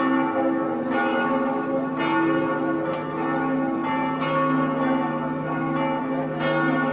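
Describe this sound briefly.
Several church bells ringing together in a continuous peal, their strokes overlapping so the tones ring on without a break.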